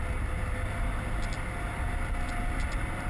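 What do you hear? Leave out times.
Wind rushing over the microphone of a camera on a bicycle ridden at speed, with steady low road rumble.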